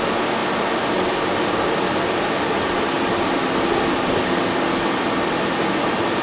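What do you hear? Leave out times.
Steady ride noise inside a NABI CNG transit bus cruising at an even speed. The Cummins L Gas engine's steady drone sits under a constant rush of road and wind noise.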